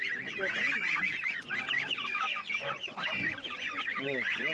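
A crowd of caged chickens clucking and calling, many short calls overlapping at once with no pause.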